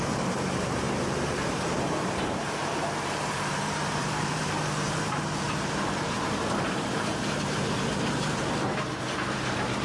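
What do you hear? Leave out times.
Rotochopper B66 L-series horizontal wood grinder running steadily while grinding up logs, a loud continuous machine noise whose engine tone shifts slightly now and then.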